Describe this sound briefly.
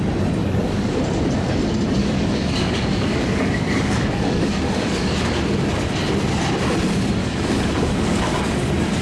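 Freight cars of a mixed freight train rolling past at close range. The steel wheels rumble steadily on the rails, with a clickety-clack as they cross rail joints.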